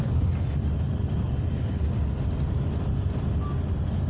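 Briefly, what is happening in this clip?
Steady low rumble of engine and road noise heard from inside a moving road vehicle's cabin.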